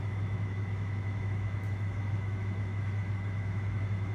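A steady low machine hum with a thin, high whine over it, even in level throughout, and one or two faint ticks.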